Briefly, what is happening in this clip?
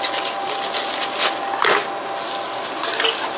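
Crinkling and rustling of clear plastic wrap being pulled off a new hydraulic oil filter, in scattered short crackles and clicks.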